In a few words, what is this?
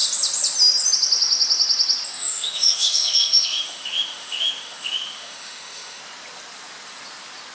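songbird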